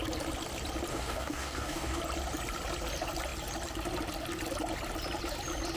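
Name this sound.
waterfall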